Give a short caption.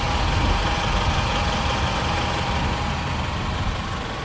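Mitsubishi ASX's 1.8-litre MIVEC inline-four engine idling steadily.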